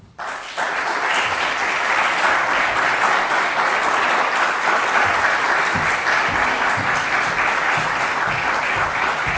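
Audience applauding, breaking out about half a second in and dying away near the end.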